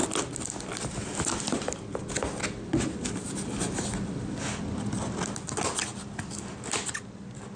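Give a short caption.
Scissors slitting the packing tape on a cardboard box: irregular short snips, scrapes and rustles of tape and cardboard.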